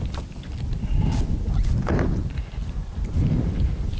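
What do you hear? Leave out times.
Rear ramp door of an enclosed car trailer being lowered by hand: low rumbling with a few knocks and clanks as it swings down.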